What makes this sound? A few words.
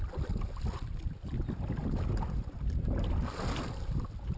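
kayak paddle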